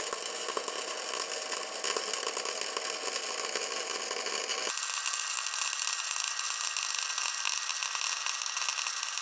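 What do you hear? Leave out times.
Flux-cored wire MIG welding arc from a Hitbox SYN-MIG200Pro inverter welder on thick steel: a steady crackling hiss.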